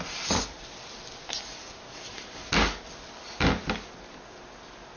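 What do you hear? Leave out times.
Several knocks and thumps against a wooden crib.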